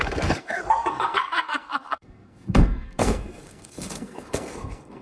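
Excited shouting for about two seconds, then a heavy thud about three seconds in, quickly followed by a crashing bang and another knock.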